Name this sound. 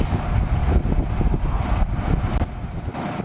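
wind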